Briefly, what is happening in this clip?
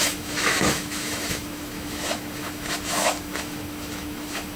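Fingernails scratching and rubbing the paper label and fibres of a skein of Red Heart With Love Metallic yarn.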